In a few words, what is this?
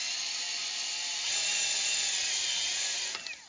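power tool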